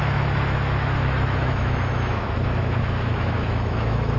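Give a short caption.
Vehicle engine running at a steady cruising note under a heavy rush of wind and road noise.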